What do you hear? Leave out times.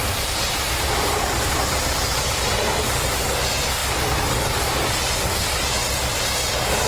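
High-pressure water spray from a pressure-washer wand rinsing soap off a semi-truck cab: a steady hiss of water on metal over the constant low rumble of a running engine.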